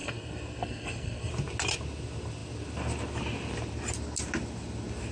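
Oil filter pliers clicking against a spin-on oil filter as it is turned snug: a few sharp metallic clicks, the loudest about two seconds in and a small cluster near the end, over a steady low hum.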